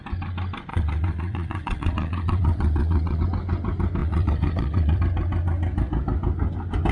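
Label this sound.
tractor engine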